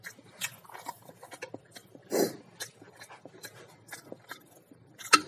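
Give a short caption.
Chewing and mouth sounds of someone eating, mixed with many sharp clicks of a metal spoon knocking and scraping in a bowl of boiled eggs.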